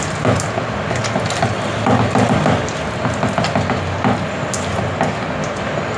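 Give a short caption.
A hand squishing and beating a thick flour-and-curd batter in a plastic bowl, mixing in added water.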